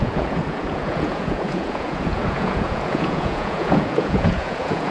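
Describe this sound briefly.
River rapids rushing and splashing around a canoe, with irregular splashes and wind buffeting the microphone.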